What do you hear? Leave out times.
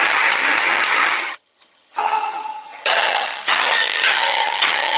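A group of taekwondo students performing forms together: a dense clatter of feet stamping and uniforms snapping, with short shouts.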